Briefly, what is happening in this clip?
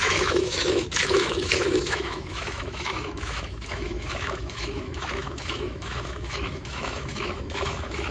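A cow being milked by hand.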